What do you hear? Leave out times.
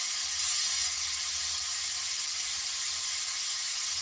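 Compressed air hissing steadily through the venturi of a coolant vacuum-fill tool, pulling a vacuum on the radiator.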